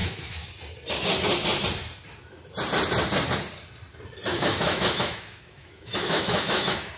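A freight train of coal hopper cars rolling past close by, its wheels clattering and rumbling in loud surges that come back about every second and a half, roughly once per car.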